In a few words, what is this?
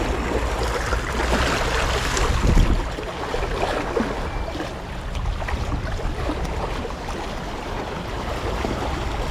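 waves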